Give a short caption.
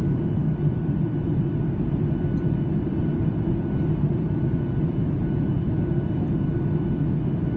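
Steady cabin noise of a Boeing 737 MAX 8 on its approach, heard from a window seat over the wing.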